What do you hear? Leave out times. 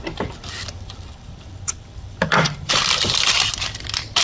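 Paper wrapping being unfolded and crinkled by hand, in irregular rustling bursts.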